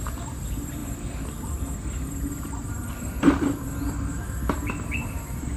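High-pitched chirring of insects, pulsing steadily a little more than once a second, with scattered small ticks and rustles and one thump about halfway through.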